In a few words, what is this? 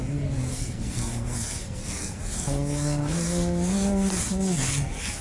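paint roller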